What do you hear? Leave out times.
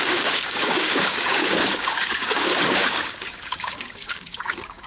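A wolf splashing in a round water tub.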